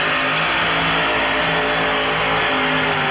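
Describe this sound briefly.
Engine of a two-wheel-drive pulling truck at full throttle, hauling a weight-transfer sled.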